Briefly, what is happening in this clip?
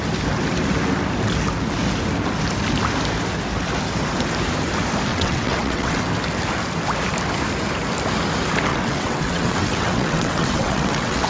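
Water churning and sloshing in an infinity-edge pool, a steady rush.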